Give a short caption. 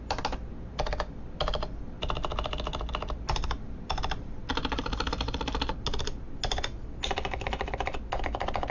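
Topre Realforce 84 keyboard with 45 g Topre electro-capacitive rubber-dome switches, lubed and fitted with silencing rings, being typed on fast and without a break.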